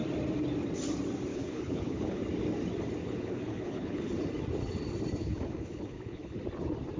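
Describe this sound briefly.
Electric multiple unit (EMU) suburban train arriving and running in alongside a platform.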